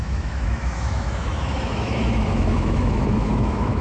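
Steady road and engine noise of a car driving, heard from inside the cabin, swelling a little about two seconds in.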